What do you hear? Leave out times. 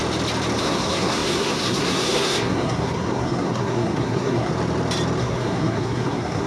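A circular sawmill's head saw and its power unit running steadily with an even hum.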